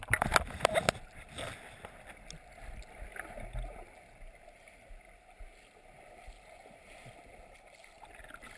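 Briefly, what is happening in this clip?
Water heard from just below the surface by a submerged action camera in its housing.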